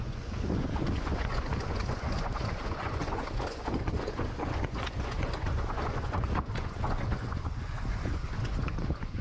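Wind buffeting the microphone over the crunch and rattle of a mountain bike rolling fast down a rough dirt and rock trail, with a steady run of small knocks and clicks from the tyres, chain and frame.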